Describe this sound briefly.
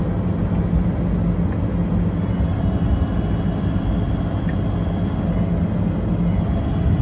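Refrigeration vacuum pump running steadily with a low hum, pulling a vacuum on the VRV system.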